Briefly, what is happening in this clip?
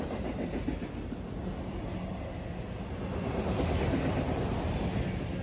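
Freight train of autorack cars rolling past at close range.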